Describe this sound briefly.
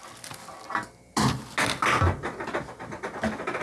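Clear plastic wrap around a silicone baby doll crinkling and rustling as the doll is handled and turned, with a few sharp clicks.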